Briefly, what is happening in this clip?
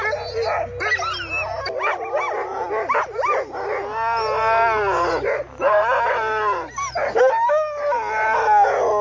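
A team of harnessed sled dogs howling and yelping together, many voices overlapping without a break: the eager din of dogs waiting on the line to run.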